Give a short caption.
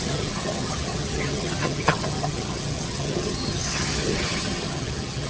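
Batter sizzling and hissing on a hot flat iron griddle as it is poured out from a steel pitcher, with a few light clicks.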